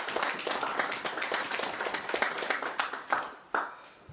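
Audience applauding, many hands clapping at once, dying away about three and a half seconds in with a last stray clap or two.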